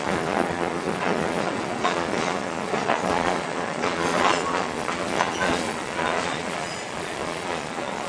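Railroad car riding along the track, its wheels clicking and clattering over the rail joints over a steady rumble of the moving car.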